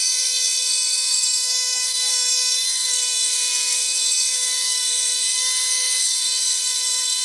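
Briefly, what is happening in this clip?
Scroll saw running steadily as it cuts a walnut blank, a constant high whine with a hiss of cutting over it.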